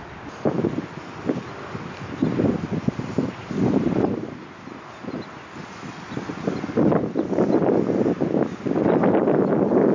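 Wind buffeting the microphone in uneven gusts, growing heavier in the last few seconds.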